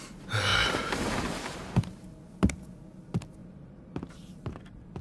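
A man sighs once, long and breathy, then slow, evenly spaced footsteps sound faintly on wooden floorboards.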